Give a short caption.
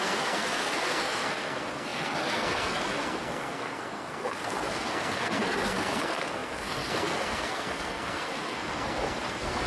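Ocean surf breaking and washing over rocks.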